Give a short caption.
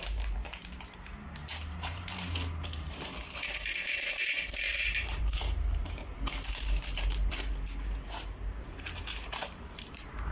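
Small plastic zip-lock bags crinkling as hands open and handle them, with little plastic beads and foam balls spilling into a glass bowl in many light clicks.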